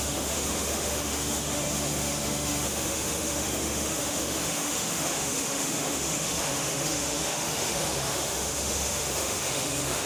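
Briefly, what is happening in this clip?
Corn-stalk chopper driven by an electric motor, running steadily while whole corn stalks are fed in and cut into fine chaff. The sound is a continuous loud mechanical noise of the spinning cutter and the stalks being chopped.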